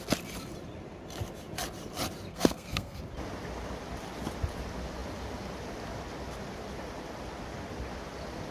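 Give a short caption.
A cleaver slicing the rind off a pineapple in irregular bursts of rasping strokes, with sharper knocks against a wooden chopping board.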